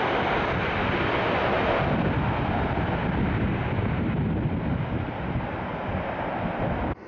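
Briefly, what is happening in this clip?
ATR 72 twin-turboprop engines at takeoff power during the takeoff roll, a loud steady roar.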